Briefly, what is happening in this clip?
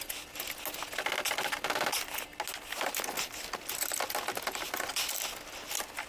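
Irregular metallic clicks and scrapes of a hand tool against a stuck AC compressor's clutch plate and pulley, as the compressor's seized shaft is worked on.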